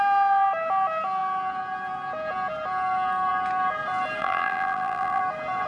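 Ambulance siren sounding its two-tone call, switching back and forth between a higher and a lower pitch.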